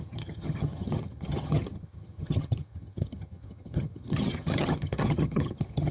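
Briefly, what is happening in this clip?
K'nex toy battlebots being bashed together by hand: plastic rods and connectors clattering and knocking in many sharp hits, with scraping over cardboard.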